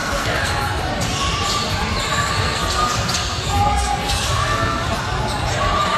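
A basketball bouncing on a hardwood gym floor during play, under a steady murmur of crowd voices echoing in a large hall.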